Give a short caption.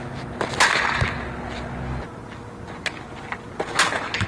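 Softball bat striking pitched softballs on power-slap swings.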